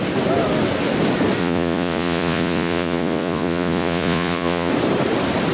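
Beehive Geyser erupting: a steady, unbroken rushing of its water jet and steam column blasting from the cone.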